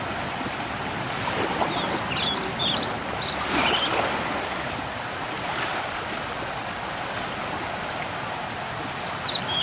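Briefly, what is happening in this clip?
Steady wash of small waves along a bay shoreline, with short clusters of high bird chirps a few times.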